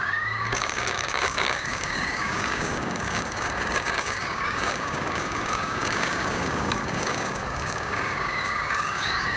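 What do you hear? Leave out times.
Team Associated SC10B electric RC short course truck driving, heard from on board: its motor and gears whine, rising and falling in pitch with the throttle, over a steady rush of tyre and road noise. A few sharp knocks cut in as it hits bumps.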